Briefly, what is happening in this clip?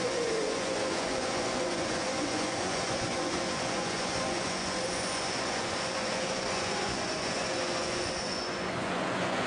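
Electric metro trains at a platform, with steady rushing wheel-and-rail noise and a constant electric whine.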